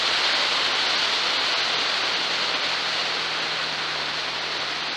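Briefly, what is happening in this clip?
Steady rush of wind over an onboard microphone while the vehicle travels at road speed, with a faint engine note underneath that shifts in pitch several times as the speed changes.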